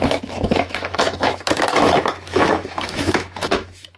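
A cardboard accessory box being opened and handled, with a dense, irregular run of crinkling and scraping from its packaging.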